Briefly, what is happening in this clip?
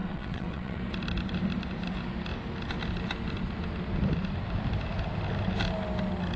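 Wind noise on the microphone over the tyre noise of a scooter rolling along a city street: a steady low rumble with scattered light clicks.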